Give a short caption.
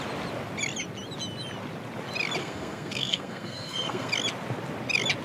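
Ocean surf.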